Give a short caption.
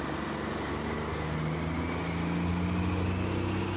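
2008 Caterpillar C7 ACERT inline-six diesel idling steadily.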